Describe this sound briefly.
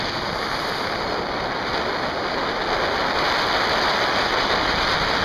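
Wind rushing over the microphone and the zipline trolley running along the steel cable during a ride.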